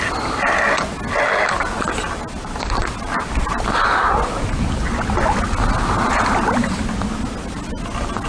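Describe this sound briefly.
A hooked carp thrashing and splashing at the water's surface as it is played toward the landing net.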